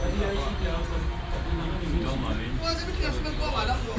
宜蘭中山公園, Luodong Township - in the park
in the park, A group of old people playing cards, Binaural recordings, Sony PCM D100+ Soundman OKM II
Yilan County, Taiwan, 9 December 2017